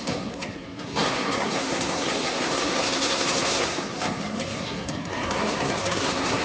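Servo-driven workshop machine running with a rapid, dense mechanical clatter that eases off briefly near the start and again about halfway through, as if working in cycles.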